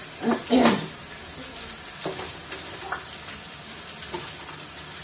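Water splashing and dripping in a plastic basin as chopped vegetables are lifted out by hand and dropped into a pan, with two louder splashes about half a second in and a few softer ones after.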